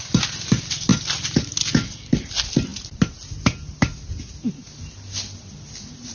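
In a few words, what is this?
footsteps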